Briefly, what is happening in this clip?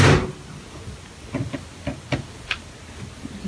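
An interior door being opened.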